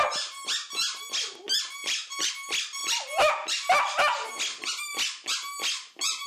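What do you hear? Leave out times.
A Lhasa apso howling along with a squeaky toy bone that is squeaked over and over in quick succession, ending with one long drawn-out note that falls slightly in pitch.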